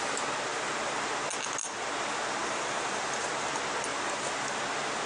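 Three or four sharp metallic clicks in quick succession a little under one and a half seconds in, from the cast halves and screws of a Carter mechanical fuel pump being handled during reassembly, with a faint tick before and after, over a steady hiss.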